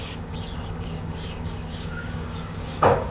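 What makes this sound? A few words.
hum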